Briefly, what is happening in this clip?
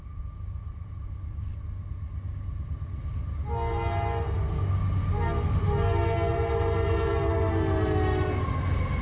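CSX diesel freight locomotives approaching and passing, their engine rumble growing steadily louder. The lead locomotive sounds its multi-chime air horn in blasts.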